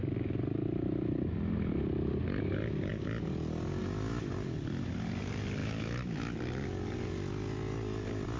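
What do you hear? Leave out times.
Racing quad's engine revving up and down under hard throttle as it is ridden along a rough dirt trail. The engine note climbs and drops with each throttle change.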